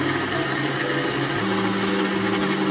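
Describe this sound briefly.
Food processor motor running steadily at full speed, its blade grinding black soybeans, peanuts and sesame seeds with water into a smooth bean milk.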